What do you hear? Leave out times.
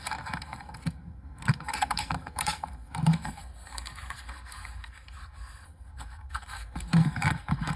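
Plastic clicks, snaps and rattles of an AIWA GS202 portable cassette player being handled: its cassette door opened and a cassette slid in. The sharp clicks come irregularly throughout.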